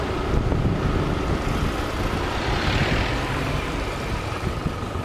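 Steady running noise of a vehicle driving along a street: engine and road noise, with a faint steady whine.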